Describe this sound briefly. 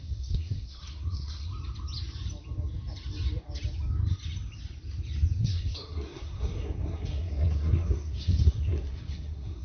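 Small birds chirping over a low, uneven rumble that swells and falls.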